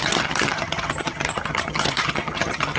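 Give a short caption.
Shih Tzu puppy's claws scratching and digging rapidly at a surface.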